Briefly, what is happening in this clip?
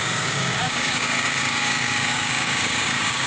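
A small engine running steadily.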